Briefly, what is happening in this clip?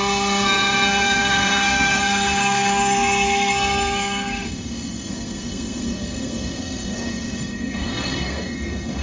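CNC machining centre cutting an aluminium extrusion.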